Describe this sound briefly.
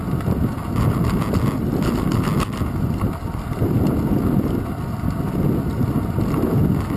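Wind buffeting a handlebar-mounted GoPro and the rumble of bicycle tyres on pavement while riding: a loud, steady, low rumble that swells and dips, with a couple of brief knocks.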